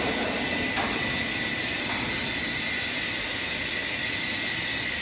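Hydraulic pipe-bending machine and its power unit running: a steady hum and hiss with a thin, high, constant whine, and a faint click about a second in.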